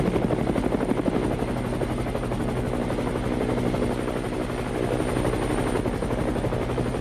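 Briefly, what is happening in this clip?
Helicopter in flight.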